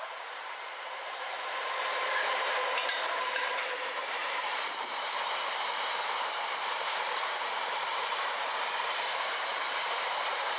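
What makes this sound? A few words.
freight train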